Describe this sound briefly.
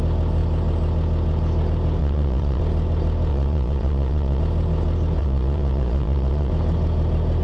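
Dodge Ram 2500's 5.9-litre 24-valve Cummins inline-six turbodiesel running steadily, heard from inside the cab.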